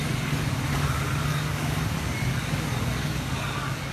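Steady low rumble of street traffic, with faint voices in the background.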